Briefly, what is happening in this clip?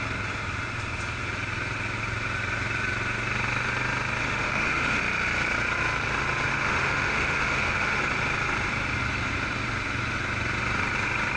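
ATV engine running under way on a dirt track.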